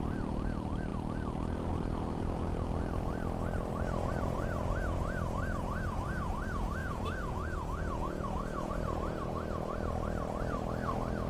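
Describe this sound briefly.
Ambulance siren in a fast yelp.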